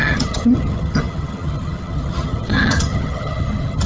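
A few faint computer mouse clicks over near silence.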